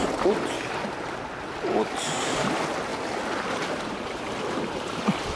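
Sea waves washing against a concrete tetrapod breakwater, with wind noise on the microphone, and a few brief sharp sounds spread through it.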